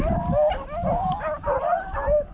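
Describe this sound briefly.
A pack of rabbit hounds baying as they run a rabbit's track: many short, overlapping yelping cries that go on without a break.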